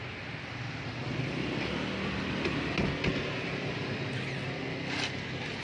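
Two sharp knocks about a third of a second apart, halfway through, over a steady low background noise. Near the end comes a brief crinkle of the plastic sheeting covering the rear seats as a finger touches it.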